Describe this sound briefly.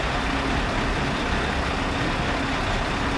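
Engine running steadily, with dense mechanical noise and a regularly pulsing hum.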